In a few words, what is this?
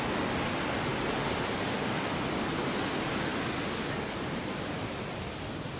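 ocean surf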